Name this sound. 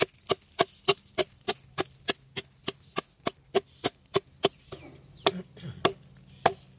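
mallet and chisel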